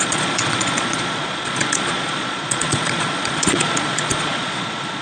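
Typing on a MacBook keyboard: faint key clicks in several quick bursts with short pauses between them.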